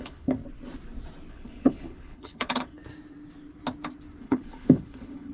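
Hand tools working a stuck nut on a through-bolt: irregular metallic clicks and knocks as a spanner is set and turned, over a faint steady hum.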